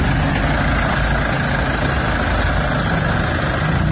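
Mahindra Thar SUV's engine running steadily at low revs as it crawls over a dirt off-road trail, getting a little louder near the end.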